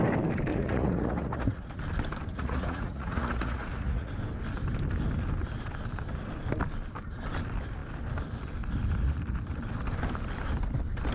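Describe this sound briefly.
Wind buffeting the microphone and tyres rumbling over a rocky dirt trail as a mountain bike descends, with scattered sharp clicks and knocks from the bike.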